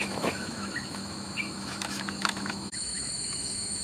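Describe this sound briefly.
Insects droning steadily in high, constant tones, with scattered light rustles and knocks.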